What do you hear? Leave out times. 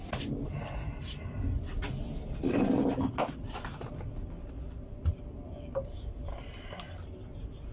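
Workbench handling noises: scattered clicks, knocks and scrapes of tools and parts being moved and set down.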